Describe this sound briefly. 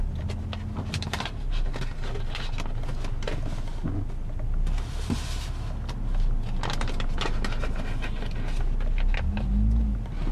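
Origami paper being folded and creased by hand: crackling and rustling, with many sharp snaps as the creases are pressed.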